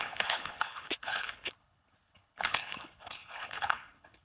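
Candy wrapper crinkling as it is handled, in two bouts of about a second and a half each.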